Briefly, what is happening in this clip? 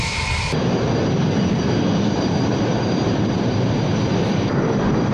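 Ilyushin Il-76 transport's turbofan jet engines running as it rolls on a dirt strip: a loud rush with a whine that slowly falls in pitch.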